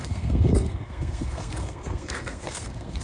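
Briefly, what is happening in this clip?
Footsteps of a dog and its handler moving across grass: soft, irregular thumps.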